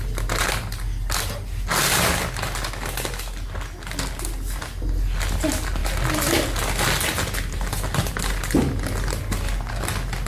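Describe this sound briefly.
Thin plastic bag crinkling and rustling in irregular bursts as a kitten moves about inside it.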